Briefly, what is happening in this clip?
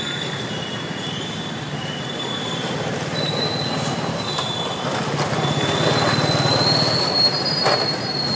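A thin, high insect whine, stepping slightly up and down in pitch, over a steady outdoor noise background.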